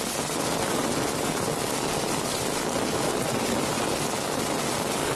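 Heavy rain falling steadily on an umbrella held overhead and on a wet brick-and-concrete lane.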